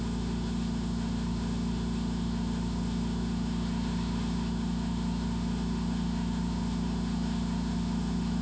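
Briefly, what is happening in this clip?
A 'silent' airbrush compressor running with a steady hum: not perfectly silent, but silent enough.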